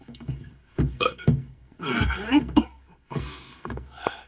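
A drunk man belching, with a few knocks and thuds around it.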